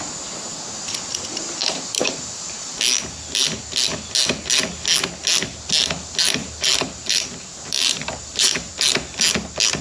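Hand socket ratchet clicking in short back-and-forth strokes, about two rasps a second from about two and a half seconds in. It is turning an easy-out (screw extractor) set in the pin of a motorcycle's front brake master cylinder, driving the pin back in.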